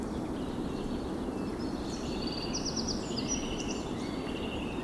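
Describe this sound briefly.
Several birds singing, a continual scatter of short chirps and trills, over a steady low background hiss.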